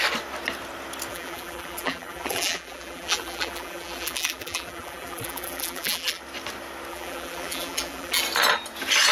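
Metal scraper blade clicking and scraping against a glass print bed as a 3D-printed part held down with glue stick is pried loose, with scattered sharp clicks and a longer scrape near the end.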